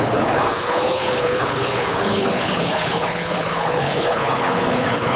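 A pack of Super Late Model stock cars racing at speed, their V8 engines running hard together in a loud, steady, overlapping drone, with engine notes shifting in pitch as cars go by.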